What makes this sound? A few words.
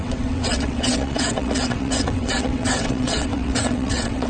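fuse box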